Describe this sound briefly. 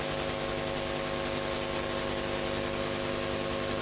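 Steady electrical hum with several fixed tones over an even hiss, unchanging throughout.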